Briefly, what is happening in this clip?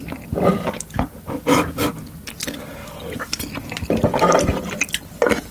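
Close-miked mouth sounds of eating.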